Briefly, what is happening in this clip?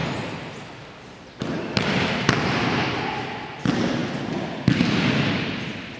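Aikido partners being thrown and taking breakfalls onto the mats.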